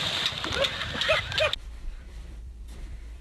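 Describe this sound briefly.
A splash of water as a person drops from a sailboat's rope into shallow sea water.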